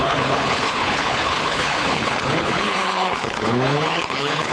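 Mitsubishi Lancer Evo rally car's turbocharged four-cylinder engine running hard under load, with a sharp rise in revs a little before four seconds in. A few sharp cracks come just before the rev rise and again just after it.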